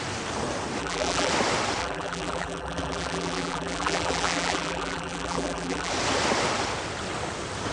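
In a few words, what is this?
ocean waves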